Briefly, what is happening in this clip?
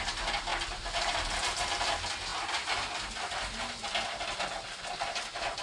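Steady heavy rain falling, a continuous hiss with many sharp drop ticks close by.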